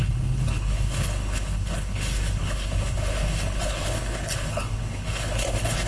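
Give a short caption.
Paper towel burning in a small metal bin, lit with a disposable lighter: faint rustling and crackle over a low steady room hum.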